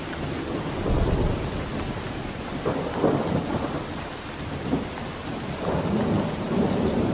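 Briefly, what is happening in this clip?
Steady rain falling.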